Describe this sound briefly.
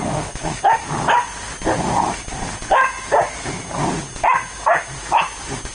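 English Springer Spaniels play-fighting.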